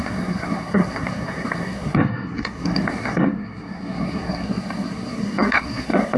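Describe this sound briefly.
Aerial fireworks bursting about a mile off: an irregular string of bangs and pops over a continuous low rumble.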